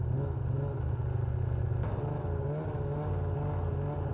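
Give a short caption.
Ski-Doo snowmobile engine running steadily at low trail speed.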